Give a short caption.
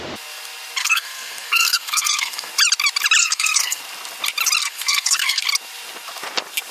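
Birds chirping in repeated short bursts of high calls.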